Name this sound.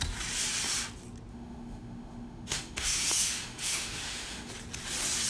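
burger wrapper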